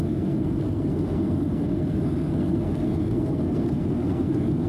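Boeing 757-200 cabin noise in the climb just after takeoff: its twin jet engines at takeoff power, with the rush of airflow, heard from inside the cabin as a steady, deep rumble.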